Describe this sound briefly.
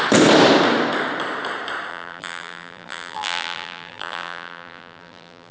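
Table tennis rallies: the ball clicking sharply off the paddles and the table in quick strings, several rallies with short pauses between points.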